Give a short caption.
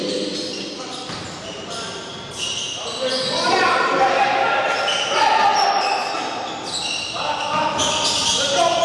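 A basketball bouncing on a hardwood gym floor during live play, amid indistinct voices, all echoing in a large hall.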